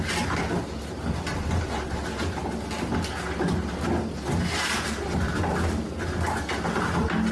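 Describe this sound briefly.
Small dog tearing toilet paper off a wall-mounted roll: irregular rustling and ripping of paper as it tugs.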